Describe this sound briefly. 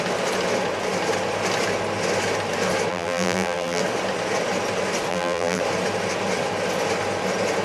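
Kubota MZ755 tractor's diesel engine running steadily as the tractor drives along a road, heard from inside the cab with a steady low hum and a light rattle over it.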